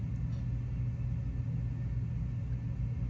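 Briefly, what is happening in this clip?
Light metallic clicks and taps of hand tools being picked up and set down on the steel mill table, with a hex key working in the boring head, over a steady low hum.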